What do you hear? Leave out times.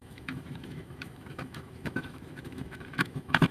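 Small Phillips screws being backed out of a plastic multimeter case with a screwdriver.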